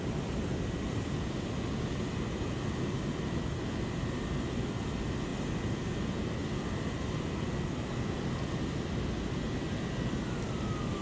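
Water rushing over a low-head dam spillway: a steady, loud, deep rushing noise with no breaks.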